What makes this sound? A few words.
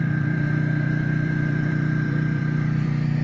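generator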